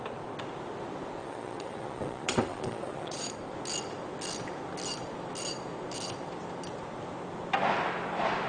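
Socket ratchet wrench clicking as it backs out the 3/4 inch bolt that holds a centrifugal pump's stuffing box in place. There is one sharp click, then six evenly spaced metallic clicks about two a second, and a brief rattle near the end.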